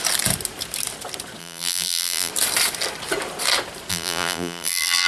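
Dry, papery onion skin crackling as it is peeled off an onion by hand, in four short bouts with the loudest near the end.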